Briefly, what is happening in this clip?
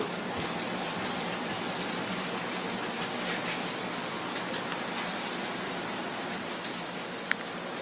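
Steady faint room hiss with a few small clicks.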